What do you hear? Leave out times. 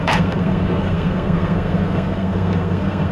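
Steady low rumble with a hum, like running machinery.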